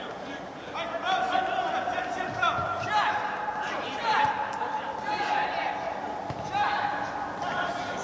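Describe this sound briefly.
Shouts and long drawn-out calls from people at a futsal game, some rising in pitch, with the thuds of the ball being kicked and bouncing on the hard court.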